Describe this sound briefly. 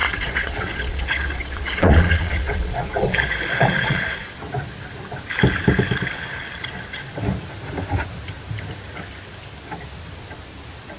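Sea kayak being paddled: paddle blades dipping and splashing, water dripping and trickling.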